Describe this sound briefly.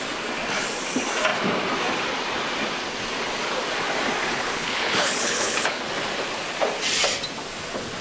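Class 52 steam locomotive moving slowly, with a steady hiss of steam.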